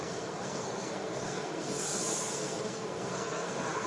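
Steady background noise of a large gym hall, with a brief hiss about two seconds in.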